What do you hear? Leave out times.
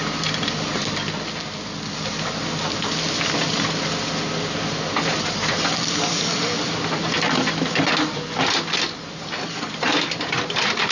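JCB 3DX backhoe loader's diesel engine running steadily while the rear bucket digs rocky soil.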